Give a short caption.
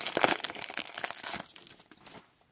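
Shiny foil wrapper of a trading card pack crinkling loudly as it is torn open and pulled off the cards.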